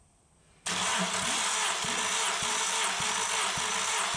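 The starter cranks a 1.4 L 16-valve Skoda BCA engine for a compression test, cutting in suddenly about a second in. It makes a steady whirring with a regular pulse about twice a second, while the tested cylinder builds to about 15 kg/cm².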